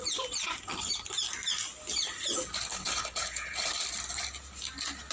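Foil chip packets crinkling and rustling in the hands, with quick high squeaky chirps in the first second or so.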